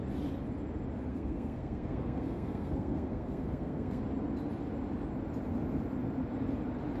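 81-775/776/777 (Moskva-2020) metro train running, a steady rumble and rush of rail noise. A few short tones of different pitches begin near the end.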